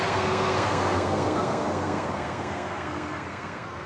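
Engine and rushing noise of a passing vehicle. It is loudest in the first two seconds and then fades away.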